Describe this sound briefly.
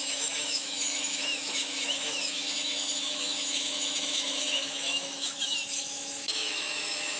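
Handheld circular saw running and cutting through a thick hardwood slab: a steady motor hum under the hiss of the blade chewing through the wood.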